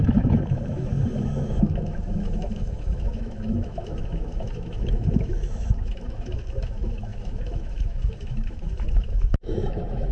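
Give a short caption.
Underwater sound from a scuba dive.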